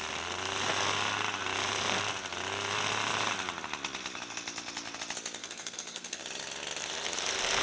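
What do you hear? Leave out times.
String trimmer spinning its orange nylon line through thick grass.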